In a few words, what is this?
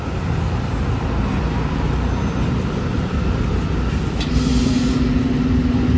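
heavy vehicle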